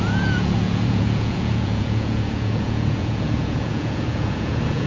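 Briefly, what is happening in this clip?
Steady low hum of an engine running.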